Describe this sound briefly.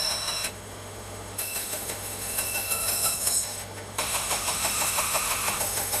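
Bandsaw running and cutting through a thick block of wood, the blade noise loud and dense while it cuts, dropping to a quieter run several times between cuts.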